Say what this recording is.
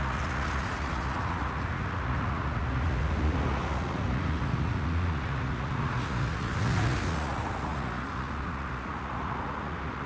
City Highway Busy
Busy, City, Highway